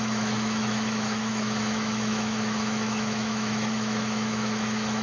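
Countertop blender running at a steady high speed, blending crepe batter, a whir with a steady hum beneath it; it is switched off right at the end and winds down.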